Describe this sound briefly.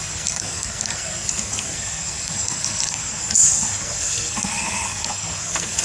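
Outdoor ambience: a steady low rumble and high hiss.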